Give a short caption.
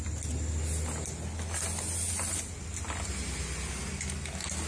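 Scattered light clicks and clinks of the rack-and-pinion steering assembly being handled and its rack slid through the housing, over a low rumble that swells and fades.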